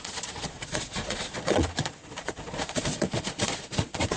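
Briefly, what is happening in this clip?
Small screwdriver driving screws back into the stereo mounting in a car dashboard: irregular small clicks, scrapes and rattles of metal against plastic.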